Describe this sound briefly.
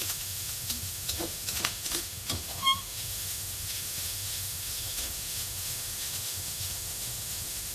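Pork belly and dried shrimp sizzling in hot oil in a wok while a spatula stirs and scrapes through them, with scattered clacks of the spatula against the pan.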